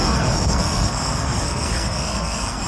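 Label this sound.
insect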